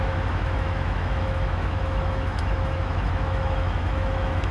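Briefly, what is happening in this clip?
EMD diesel locomotive at the head of a loaded coal train, running as the train rolls slowly: a steady low rumble with a thin steady whine over it.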